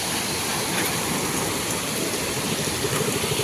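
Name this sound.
river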